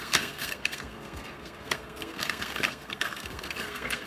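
Plastic snack bag crinkling and crackling as it is pulled open by hand, with the sharpest crackle near the start.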